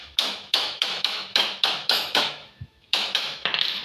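Hammer striking the metal tubing of a clothes-drying rack being repaired: quick sharp blows, about three a second, with a short break about two and a half seconds in before a few more.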